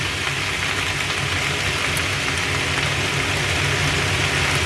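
Napa cabbage sizzling steadily in oil in a frying pan, stir-fried over low heat.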